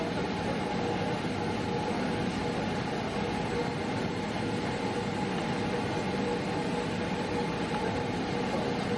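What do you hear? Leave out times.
Boeing 777 jet engines at taxi idle heard inside the cabin, with the rumble of the airliner rolling on its wheels.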